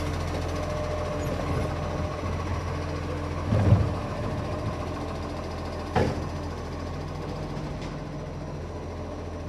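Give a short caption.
Garbage truck engine running steadily.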